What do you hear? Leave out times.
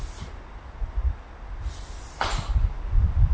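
Aerosol spray paint can hissing in three separate bursts as paint is sprayed onto a wall.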